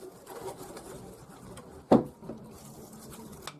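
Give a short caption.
Paper crinkling as baking paper is handled.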